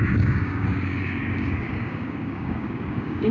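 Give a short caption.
Low wind rumble on the microphone.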